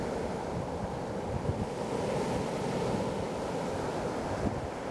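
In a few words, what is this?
ocean waves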